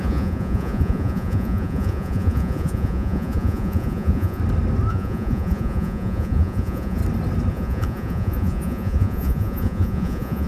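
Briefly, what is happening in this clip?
Airbus A320 engine and airflow noise heard from inside the cabin during landing.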